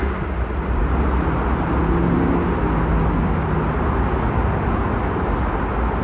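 Steady low rumble and hiss of a distant approaching train mixed with road traffic noise, with no horn or bell.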